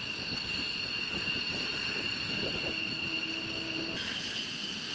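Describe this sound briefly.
F-15E Strike Eagle's twin jet engines running on the ground.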